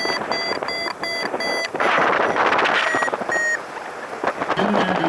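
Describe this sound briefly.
Paragliding variometer beeping: a steady tone rising slightly in pitch.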